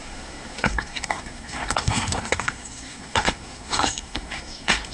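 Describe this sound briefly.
Flat stones clacking against each other in sharp knocks.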